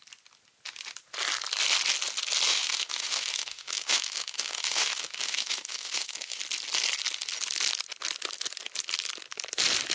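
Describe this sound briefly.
Thin clear plastic LEGO parts bags crinkling as they are handled and pulled at to open them.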